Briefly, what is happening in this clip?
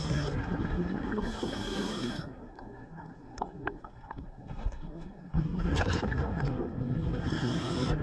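Scuba diver breathing through a regulator underwater.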